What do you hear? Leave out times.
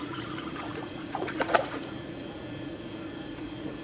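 Water splashing beside the boat.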